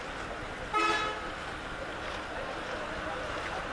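A single short vehicle horn toot about half a second in, clearly the loudest sound, over a steady background wash.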